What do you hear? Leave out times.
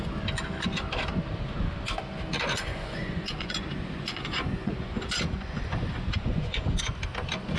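Two wrenches working the 3/4-inch engine mounting bolts of a Walker mower: irregular metallic clicks and clinks of the wrenches on bolt and nut, with a few sharper knocks.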